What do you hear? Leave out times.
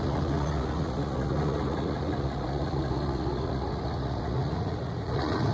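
Ram 2500 pickup's engine idling with a steady hum.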